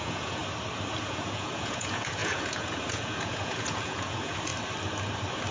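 Steady background hiss of room tone, with a few faint clicks a couple of seconds in.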